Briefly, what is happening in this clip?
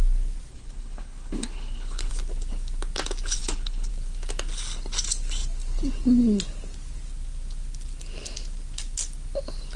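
Close-up chewing and crunching of raw crab, with many small wet clicks and cracks of crab meat and shell.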